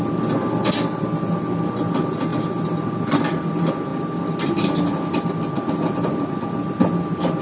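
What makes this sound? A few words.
metal shelving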